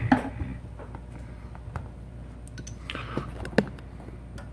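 Plastic pry tools and a smartphone being handled on a towel-covered bench: a few light clicks and taps, a short scrape a little after three seconds, and one sharper click just before four seconds.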